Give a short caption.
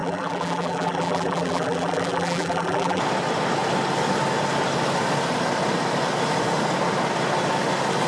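Steady drone of idling heavy vehicles.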